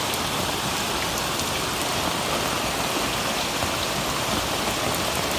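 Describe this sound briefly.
Heavy rain falling steadily, a constant even hiss with a few faint ticks of drops scattered through it.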